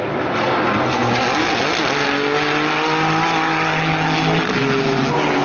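GT3 race car engine running hard on track. It grows louder over the first second, and its pitch steps down a little near the end.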